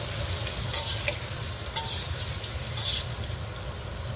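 Hot oil sizzling in a stainless steel frying pan as fried pork and potato pieces are stirred and scooped out, with utensils scraping the pan; three short, sharper bursts come about a second apart.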